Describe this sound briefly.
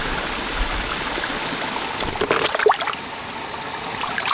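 A thin stream of water pouring from the bank into the pond, a steady trickling splash.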